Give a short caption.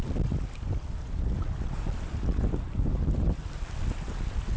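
Strong wind buffeting the microphone in gusty, rumbling swells, with small lake waves lapping at the shore underneath.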